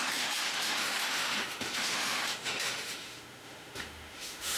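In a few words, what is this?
water tap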